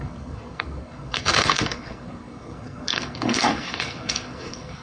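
Handling noise close to the microphone: short bursts of rustling and clicking, the loudest about one and a half seconds in and another about three and a half seconds in.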